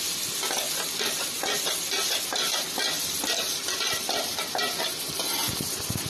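Vegetables frying in oil in a kadai, sizzling steadily as tomato-tamarind paste is poured in. A steel ladle clicks and scrapes many times, scraping the paste from the bowl and stirring it through.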